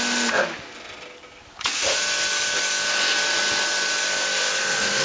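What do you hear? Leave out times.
Pressure washer spraying in two long bursts.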